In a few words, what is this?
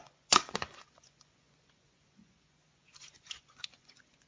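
slime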